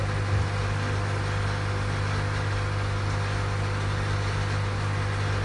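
Steady low electrical hum under a background hiss, with a faint brief knock under half a second in.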